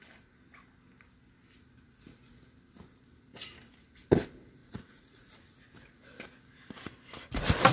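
A mini trampoline bounce, then a sharp thud of feet landing on grass from a front flip, followed by a smaller thump. Near the end come loud rustling and knocking as the phone camera is picked up and handled.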